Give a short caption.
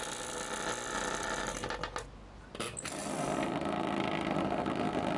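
Small vibrobot buzzing and rattling: its vibration motor shakes a metal body made of old watch parts on bent-wire legs, which chatter against the surface.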